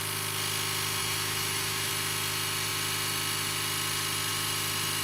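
Baby Lock Enterprise multi-needle embroidery machine running steadily while it sews the satin-stitch border around the hoop, a constant mechanical hum.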